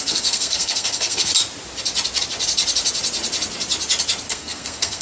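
Stampin' Blends alcohol marker nib scratching over cardstock in quick, short back-and-forth colouring strokes, a faint dry scratch. The dry sound comes from an older, drier set of markers.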